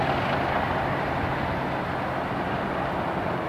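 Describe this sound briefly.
A pair of Class 37 diesel locomotives, with English Electric V12 engines, running together.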